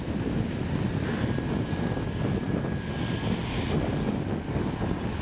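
Tractor engine running steadily, a dense low rumble, with a faint thin whine for a couple of seconds midway.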